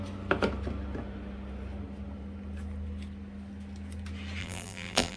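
Hard plastic clicks and knocks as the Bosch EasyVac 3 vacuum's nozzles are pushed onto and handled at the end of its hose. There are two clicks about half a second in and two sharper knocks near the end, over a steady low hum. The vacuum itself is not running.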